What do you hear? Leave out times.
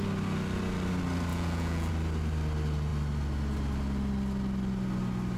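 Drift car's engine, heard from inside the cabin, revving up and down through the corners, with about four bursts of tyre squeal as it slides.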